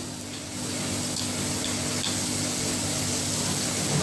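Chopsticks clicking against a bowl while dipping squash flowers in beaten egg: four short, light clicks in the first two and a half seconds, over a steady low hum.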